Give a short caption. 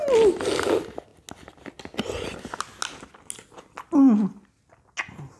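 Close-up chewing of a fresh piece of tomato: wet biting and crunching clicks.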